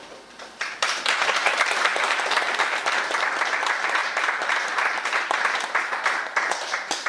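Audience applauding: a dense patter of many hands clapping starts about half a second in and stops abruptly near the end.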